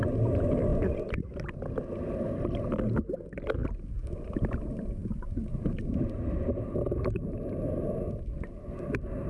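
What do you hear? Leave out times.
Muffled underwater sound from a camera held underwater while snorkelling: a low, steady rumble of moving water with scattered clicks and knocks.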